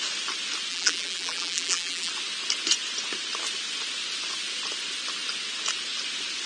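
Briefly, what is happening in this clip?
Wild boar drinking and rooting at the edge of a pool: scattered short clicks and small splashes over a steady, even hiss.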